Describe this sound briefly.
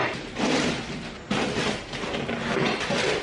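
A cardboard box being slit open with a utility knife and handled: a handful of separate scraping, rustling cardboard sounds and knocks as the tape is cut and the box and its flaps are lifted and set down.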